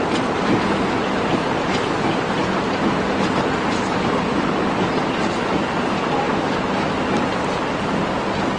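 A 1928 Orenstein & Koppel 0-6-0F fireless steam locomotive hauls a loaded sugar-cane train slowly. Steam gives a loud, steady hiss, with scattered clicks from the wagons and a brief squeak at the start.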